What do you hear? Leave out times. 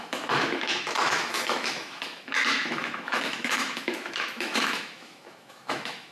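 A cardboard advent calendar door being pried and torn open.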